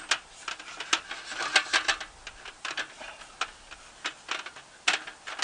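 Aluminium slats of a Rio Gear roll-up camp tabletop clicking and rattling against each other and the frame as they are pressed and hooked into place: a string of irregular sharp clicks, busiest about one and a half seconds in.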